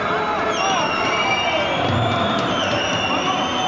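Football stadium crowd, a steady murmur of many voices, with long high-pitched whistles carrying over it.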